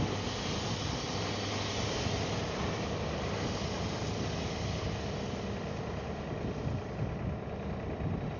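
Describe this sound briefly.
Heavy site machinery of a directional drilling pull-back running steadily, a continuous engine drone with several steady hums.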